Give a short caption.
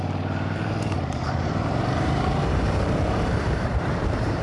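Yamaha Tracer 7's 689 cc 270-degree parallel-twin engine running as the bike rides off and gathers speed, with wind noise on the onboard microphone building as it goes.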